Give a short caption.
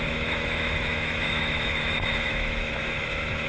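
Outboard motor of an inflatable boat running steadily.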